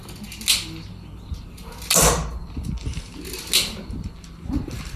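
Concrete rebound (Schmidt) hammer being fired against a concrete column: four sharp clacks about one and a half seconds apart, alternating lighter and louder, the louder ones being the hammer's spring-loaded mass striking the plunger. Each strike tests the surface hardness of the concrete to estimate its compressive strength.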